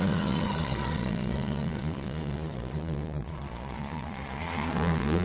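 A motor vehicle's engine running steadily while driving, with a brief swell in level about four to five seconds in.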